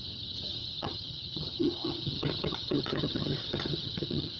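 Small plastic toy figurines handled and set down on a tabletop: a few light clicks and taps, one about a second in and a quick cluster around the middle, over a steady background hiss.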